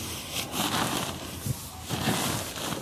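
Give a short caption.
Marmot CWM down sleeping bag rustling and swishing as it is pushed by hand into its stuff sack. The fabric crinkles continuously, with irregular scrunching pushes.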